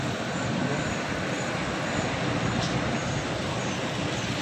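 Intercity coach's diesel engine pulling away from a roadside stop and driving closer, a steady rumble mixed with road noise.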